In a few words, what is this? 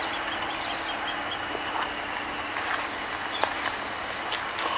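birds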